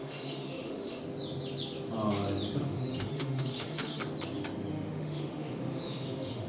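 Chicks peeping: a steady string of short, falling chirps, with a quick run of about eight sharp ticks around the middle, over a low steady hum.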